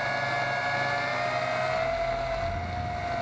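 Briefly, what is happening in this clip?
Tarantula quadcopter's electric motors and propellers whining steadily in flight, heard close up from a camera on the frame. The pitch wavers slightly as the throttle changes, over a low rumble.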